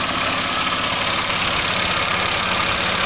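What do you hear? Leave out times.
Jensen 20 model live steam engine running steadily, belt-driving a converted computer-fan generator, with a constant hiss over its mechanical running.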